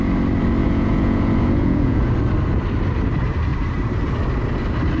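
Dirt bike engine running while riding along, its note shifting in pitch, with heavy wind buffeting on the microphone.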